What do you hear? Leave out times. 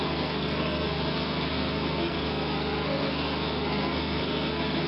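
Jeep 258 inline-six engine running steadily, heard close up at its carburetor.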